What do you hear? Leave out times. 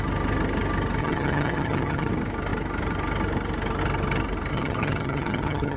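Massey Ferguson 165 tractor engine running steadily as the tractor is driven.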